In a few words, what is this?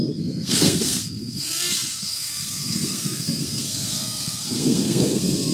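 drone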